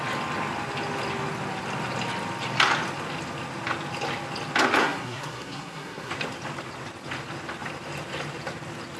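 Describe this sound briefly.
Honeywell ES800 evaporative air cooler running: a steady fan hum with water from its pump trickling over the cooling pad.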